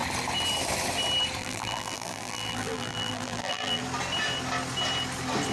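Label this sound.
road roller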